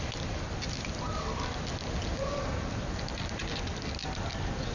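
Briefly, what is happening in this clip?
Two cats crunching dry kibble: irregular sharp crunches and clicks as they chew.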